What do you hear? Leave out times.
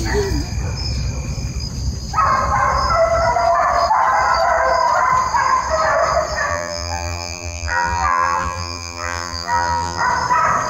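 A pack of deer hounds baying in the distance while running a deer.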